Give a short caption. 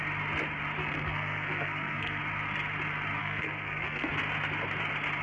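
Automatic rotary bottle filling and capping machine running: a steady motor hum under a stream of mechanical clicks.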